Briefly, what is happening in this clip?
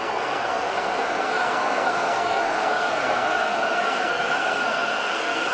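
Taichung Metro Green Line train pulling into the station and slowing: running rumble with a steady whine.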